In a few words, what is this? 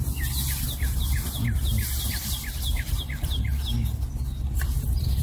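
bird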